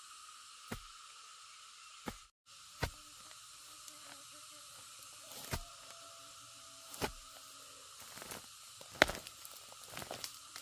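A long-handled digging tool chopping into soil and fern roots: single strikes every second or two, the loudest about nine and a half seconds in, then a quicker run of smaller knocks and scrapes near the end. A steady high hiss of insects runs underneath.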